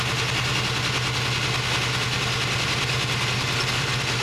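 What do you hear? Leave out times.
Truck's diesel engine running steadily under way, heard from inside the cab, a low drone over tyre and road noise.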